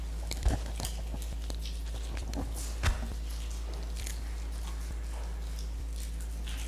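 Small handling sounds as communion is taken close to the pulpit microphone: faint rustles and a few soft clicks, with one sharper click about two and a half seconds in, over a steady low hum.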